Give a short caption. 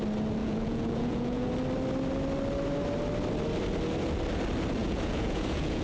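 A motorcycle at speed on a racetrack, heard through heavy wind rush on a helmet-mounted microphone. The engine note climbs in stretches as the bike accelerates and falls back as it slows for corners.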